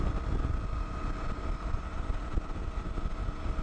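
Motorcycle cruising at highway speed: a steady rush of wind on the microphone mixed with engine and road noise. A thin, steady high whine runs over it.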